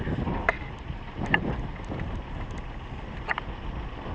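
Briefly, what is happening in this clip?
4x4 driving slowly over a rough dirt track: steady low engine and road rumble with wind on the microphone, and several sharp knocks as it jolts over bumps.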